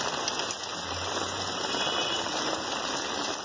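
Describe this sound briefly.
Heavy rain pouring down and splashing on a wet, flooded paved street and sidewalk, a steady hiss.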